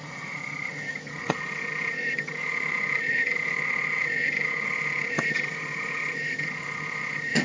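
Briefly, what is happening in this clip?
African clawed frog calling.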